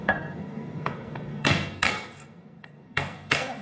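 Kitchen knife striking garlic cloves on a wooden cutting board, about seven sharp, irregular knocks as the garlic is smashed and chopped.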